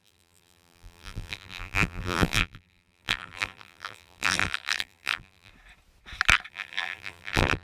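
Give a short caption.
Handling noise from a GoPro camera being moved about in a gloved hand.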